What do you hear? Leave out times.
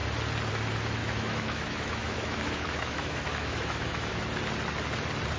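Steady rain hiss with a low hum underneath.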